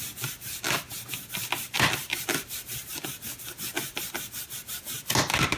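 An inflated rubber balloon rubbed quickly back and forth against a sweater, a run of short scratchy strokes about three or four a second, a few louder ones among them. The rubbing is charging the balloon with static electricity.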